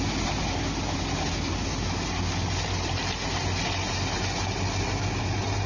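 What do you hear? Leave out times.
Steady mechanical din of a sugarcane combine harvester at work: its diesel engine running under load as it cuts cane and its elevator throws chopped cane into a truck running alongside.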